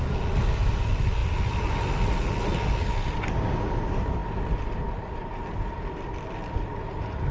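Wind rushing over the microphone of a bike-mounted action camera and tyres rolling on the road while riding, a steady heavy rumble with a thin steady whine over it. The hiss thins out about halfway through.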